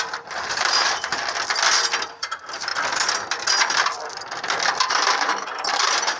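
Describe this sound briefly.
Metal tow chains and hooks clinking and rattling in a dense, irregular clatter as they are handled.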